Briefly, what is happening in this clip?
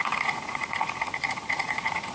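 Espresso shot pulling on a La Marzocco Linea Mini through a bottomless portafilter: a steady trickling, crackly pour into the cup.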